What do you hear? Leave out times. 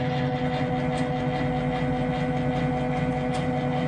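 SHM-D motor drive of an on-load tap changer running as it steps the transformer from tap to tap: a steady hum with a whine.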